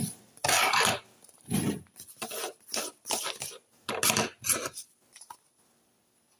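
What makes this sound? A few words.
paper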